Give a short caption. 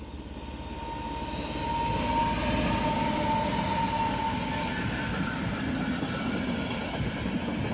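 A Czech 'Brejlovec' diesel-electric locomotive hauling a passenger train, its engine growing steadily louder as it approaches.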